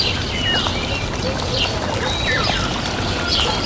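Nature ambience: many birds chirping in short, quick calls over a steady rush of running water.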